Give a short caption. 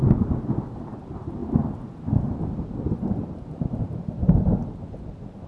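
A roll of thunder.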